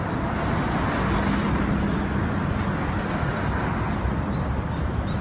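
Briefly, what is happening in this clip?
City street traffic noise with passing cars, and a large block of ice scraping over stone paving tiles as it is pushed along.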